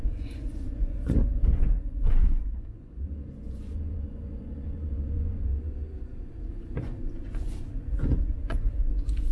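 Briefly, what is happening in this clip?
Low rumble of a car's engine and tyres heard from inside the cabin while driving slowly, the engine note rising and falling gently.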